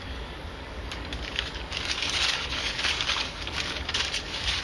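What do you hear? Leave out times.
Wax paper and a plastic vacuum-seal bag rustling and crinkling as a sheet of paper is laid and spread inside the bag, a steady run of small crackles.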